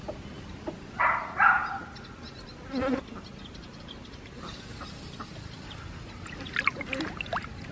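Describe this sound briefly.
Water sloshing and splashing in a stainless steel basin as hands rub and rinse raw squid.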